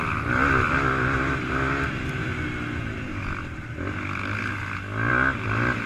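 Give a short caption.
Racing ATV engine heard from onboard, its revs rising and falling over and over as the rider works the throttle and shifts along the trail.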